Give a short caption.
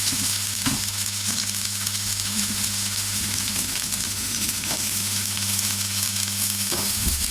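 Sliced onion, garlic and tofu sizzling in hot oil in a frying pan, with small scrapes and clicks as they are stirred.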